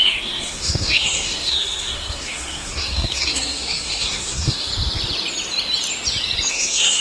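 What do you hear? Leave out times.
Dense chorus of songbirds: many overlapping high chirps and trills from several birds at once.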